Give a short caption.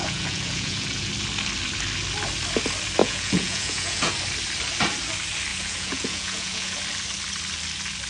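Fish steaks sizzling steadily in oil in a metal pan, with a metal spoon clinking and scraping against the pan several times as the pieces are turned and lifted.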